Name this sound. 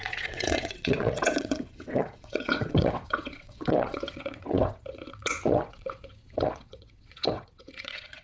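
drinking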